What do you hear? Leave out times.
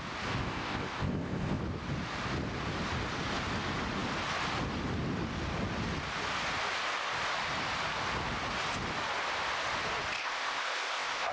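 Strong wind blowing across the camcorder's microphone: a loud, continuous rushing that rises and falls in gusts.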